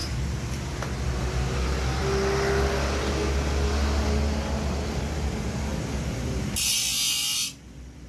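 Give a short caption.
Electric grinder with a thin abrasive disc running steadily.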